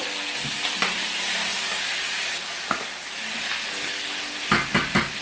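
Peas and chopped vegetables sizzling in hot olive oil in a small saucepan while being stirred: a steady hiss, a few light clicks, and a quick run of loud knocks of the spoon against the pan near the end.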